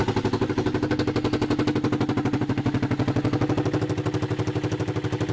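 A 1986 Honda TRX200SX single-cylinder ATV engine idling close up, with a steady rapid put-put of about a dozen firing pulses a second through its makeshift muffler.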